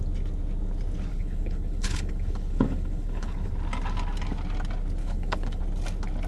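Steady low hum inside a car cabin, with quiet chewing and biting of crispy chicken sandwiches by two people. Small scattered clicks, and one sharp click about two and a half seconds in.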